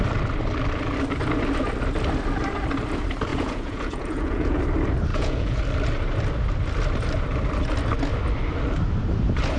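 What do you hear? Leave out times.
Wind rushing over the microphone with tyre roar and rattling from an Evil Insurgent mountain bike descending a dirt downhill trail at speed.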